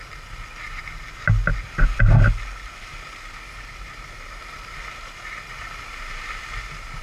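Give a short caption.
Skis running on groomed snow, a steady hiss and scrape picked up by a GoPro camera.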